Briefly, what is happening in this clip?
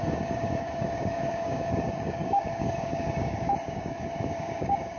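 Steady engine-room machinery noise from a ship engine-room simulator played through computer speakers: a constant hum over a rumbling drone.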